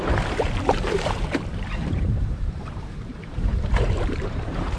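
Wind on the microphone and water sloshing around a sport-fishing boat at sea, a steady low rumble, with a few short splashes in the first second and a half.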